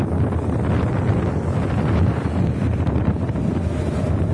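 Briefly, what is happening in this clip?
Wind rushing over the microphone of a phone on a moving motorcycle, with the motorcycle's engine and road noise underneath.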